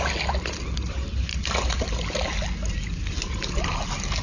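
Water splashing and sloshing with scattered sharp clicks and knocks as a speared fish is pulled in through the water.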